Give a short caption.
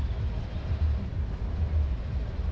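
Street traffic ambience.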